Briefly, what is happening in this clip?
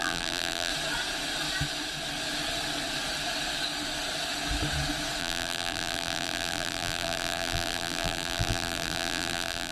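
Waterfall pouring onto rocks and into its pool close by: a loud, steady rush of water, with a few dull knocks.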